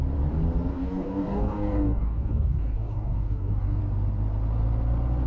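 Honda Hornet motorcycle engine pulling under acceleration, with a pitched note that rises gently for about two seconds and then drops away, over a steady low rumble of engine and road noise while riding.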